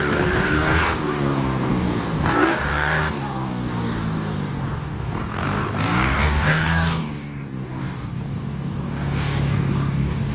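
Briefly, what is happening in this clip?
Dirt bike engines revving and riding past, their pitch sweeping up and down with throttle and speed.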